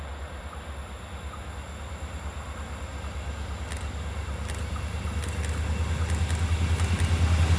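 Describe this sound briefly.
Diesel locomotives hauling a grain train approach, their engines' low, pulsing rumble growing steadily louder as they near.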